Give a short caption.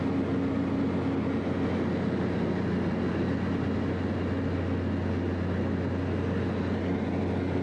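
Steady drone of a small high-wing propeller plane's engine and propeller, heard from inside the cabin.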